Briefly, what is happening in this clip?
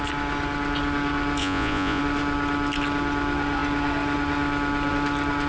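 A person chewing a mouthful of fried tofu and rice.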